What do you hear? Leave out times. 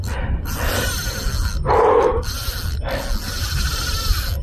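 Fishing reel buzzing in repeated stretches while a hooked crevalle jack fights on the line.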